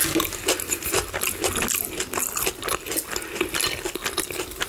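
Close-miked chewing with many small wet mouth clicks and smacks at an irregular pace, with some crackling as crispy fried chicken breading is pulled apart by hand.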